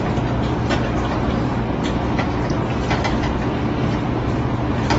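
A spoon stirring chicken and broccoli in a thick cream sauce in a skillet, with faint, irregular clicks of the spoon against the pan over a steady low hum.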